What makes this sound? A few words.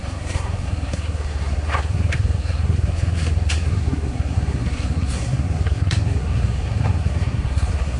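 broom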